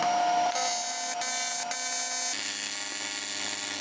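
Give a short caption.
TIG welder arc buzzing and hissing while fittings are welded onto a cast aluminium water pump.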